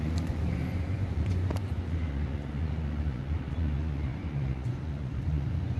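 A steady low engine hum, such as a nearby motor vehicle running, with a couple of faint clicks about half a second and one and a half seconds in.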